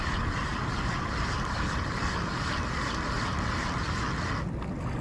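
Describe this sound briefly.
Steady wind and water noise aboard a small fishing boat at sea.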